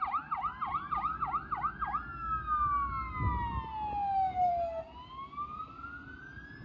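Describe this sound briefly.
Fire engine sirens on an emergency run: a fast yelp and a slower wail sweep up and down together over the trucks' engine rumble.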